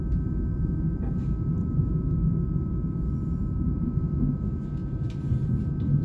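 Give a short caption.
Interior rumble of an ÖBB Cityjet double-deck passenger train running at speed on the rails, heard inside the passenger compartment.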